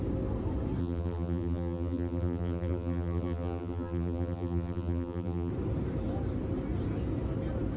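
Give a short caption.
Airbus A320neo cabin noise through landing.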